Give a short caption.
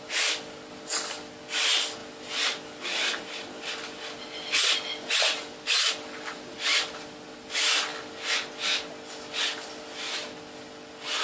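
Losi Micro rock crawler's small electric motor and gears whirring in short, stop-start bursts, its tyres scrabbling and scraping over hard blocks with clicks and knocks as it climbs.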